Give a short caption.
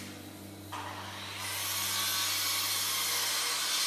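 A power tool cutting wood.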